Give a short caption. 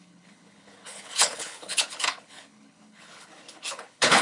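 Handling noise from a Chiappa Little Badger folding .22 rifle as it is lifted out of its cardboard box and moved about.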